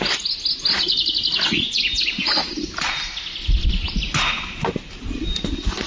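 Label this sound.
bird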